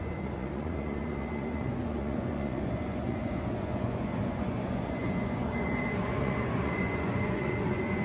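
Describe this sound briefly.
E200-class electric locomotive standing under power: a steady roar from its running equipment, with a thin high whine held throughout.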